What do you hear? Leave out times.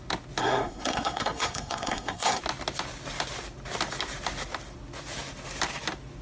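Rustling of a disposable vacuum bag and scattered clicks of plastic parts as the bag compartment of a Hoover Windtunnel upright is handled.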